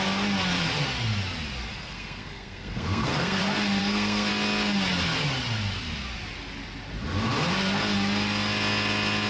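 2011 Nissan Dualis 2.0 automatic's four-cylinder petrol engine revved hard in Park with no load. It rises quickly, holds and drops back twice, then rises a third time and stays held at high revs.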